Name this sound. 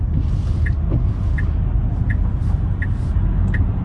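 turn signal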